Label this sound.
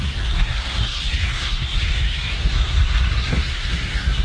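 steam locomotive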